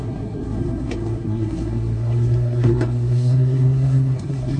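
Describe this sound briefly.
Car engine running steadily, heard from inside the cabin: a low hum that grows louder.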